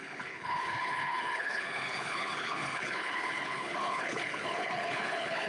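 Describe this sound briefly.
Electric drive motor and gears of an Axial SCX6 1/6-scale RC rock crawler whining, the pitch rising and falling with the throttle. Several sharp knocks stand out as the tires and chassis hit rock.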